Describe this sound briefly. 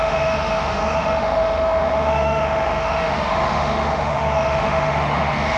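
Turbine aircraft engines running steadily: a constant high whine over a low rumble.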